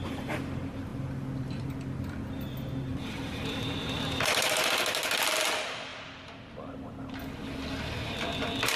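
Cordless DeWalt impact wrench hammering a bolt on a strip tiller row unit in two bursts of rapid rattling, each lasting about a second, one near the middle and one near the end, over a steady low hum.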